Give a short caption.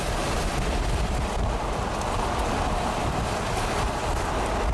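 Strong wind blowing across the microphone: a steady low rush of noise that swells and eases in gusts.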